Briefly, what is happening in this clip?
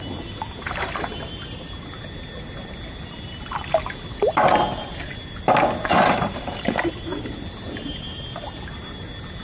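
Stream water sloshing and splashing as an iron bar is worked into the gravel bed and sediment is scooped up by hand.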